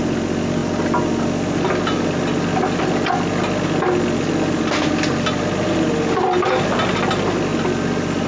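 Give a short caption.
Mini excavator's diesel engine running at steady revs as it tracks slowly along a dirt track. Short runs of sharp clicks and clanks come and go over the steady engine sound.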